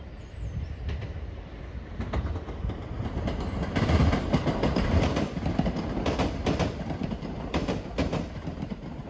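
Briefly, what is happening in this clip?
Pullman-Standard R46 subway train rolling past, steel wheels clicking over the rail joints in a quick, uneven clatter.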